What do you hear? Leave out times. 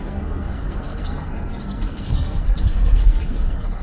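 Outdoor ambience: a steady low rumble that swells now and then, with a few faint bird chirps scattered through it.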